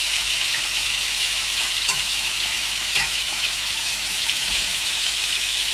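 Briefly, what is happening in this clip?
Pork fillet medallions sizzling steadily in hot fat in a frying pan as they are seared, with scattered light clicks of tongs against the pan as the pieces are turned over.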